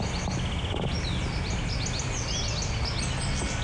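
Several songbirds chirping and singing, including a brief rapid trill early on, over a steady low rumble, with a few soft knocks.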